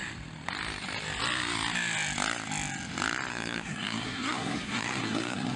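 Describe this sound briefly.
Motocross dirt bike engines revving hard and easing off as riders race around the track, the pitch rising and falling again and again.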